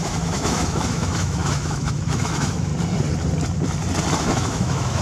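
Monkeys moving through dry leaf litter, the leaves rustling and crackling in short bursts over a steady low outdoor rumble and hiss.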